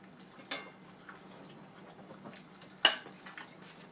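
Metal forks and knives clinking and scraping against dinner plates: a few separate clicks, with one sharp, loud clink about three seconds in.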